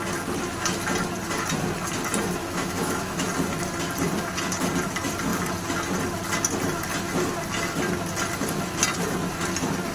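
Automatic batasha (jaggery sugar-drop) making machine running with its conveyor belt: a steady mechanical hum and rush with frequent light clicks.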